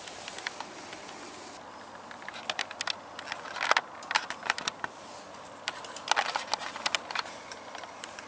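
Canyon Strive mountain bike being wheeled up a dirt jump: irregular bursts of sharp clicks and light metallic rattling from the bike, starting a couple of seconds in and coming in three or four clusters.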